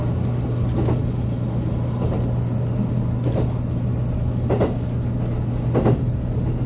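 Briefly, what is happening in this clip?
JR Kyushu 783 series limited-express electric train running at speed.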